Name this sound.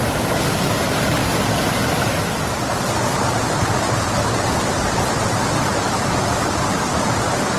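river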